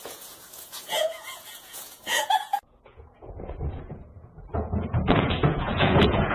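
A rapid clatter of knocks and bangs that starts about halfway through and gets louder toward the end. It sounds thin and muffled, like a security camera's microphone.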